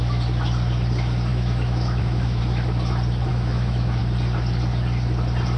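Submersible aquarium filter running in a turtle tank: a steady low motor hum with water trickling and bubbles fizzing, flecked with tiny drip-like ticks.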